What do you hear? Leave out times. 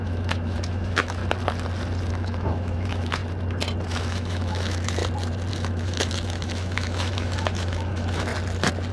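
Clear plastic and bubble wrap being torn, peeled and crinkled by hand from a boxed phone, with many sharp crackles and clicks. A steady low hum runs underneath.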